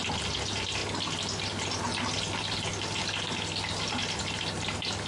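Aubergine slices frying in plenty of hot oil in a steel pan: a steady sizzle with dense, fine crackling.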